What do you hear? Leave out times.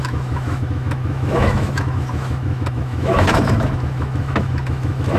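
Snowmobile being cold-started in minus-30 weather. Scattered knocks and clicks sound over a low steady hum.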